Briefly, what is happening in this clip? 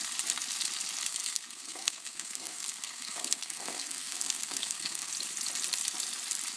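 Salmon and vegetables sizzling in hot pans on a very hot grill: a salmon fillet in a cast iron skillet and vegetables in a paella pan.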